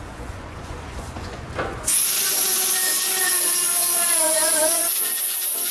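Electric angle grinder with a brush wheel starts abruptly about two seconds in and runs loud and steady against the rusted exhaust flange: a high scouring hiss over a motor whine that sags in pitch briefly as it is pressed onto the metal. It is cleaning the flange's contact face before a muffler is fitted.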